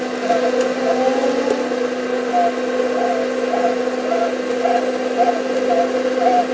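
A steady machine hum, with short faint blips sounding irregularly over it.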